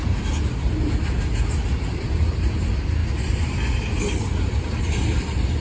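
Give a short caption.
Mixed freight cars of a long manifest train rolling past a grade crossing: a continuous low rumble and rattle of steel wheels on the rails.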